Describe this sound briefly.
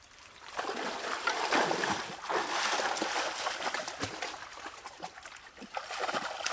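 Water splashing and sloshing in a shallow rocky stream as someone wades and scoops by hand, in irregular bursts.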